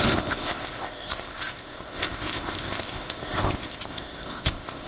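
Scattered sharp clicks and knocks over light rustling as a tent is being pitched, the loudest a pair of knocks right at the start.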